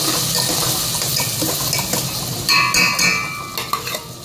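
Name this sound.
sizzling food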